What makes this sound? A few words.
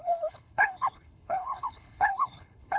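dog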